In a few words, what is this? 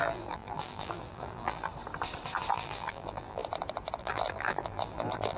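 footsteps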